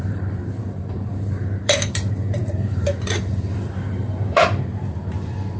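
Metal spoon clinking against a ceramic plate and chutney jar: a few light clinks, then one sharper, louder clink about four seconds in.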